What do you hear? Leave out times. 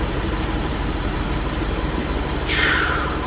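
Steady low rumble of a BMW 650i's V8 engine idling.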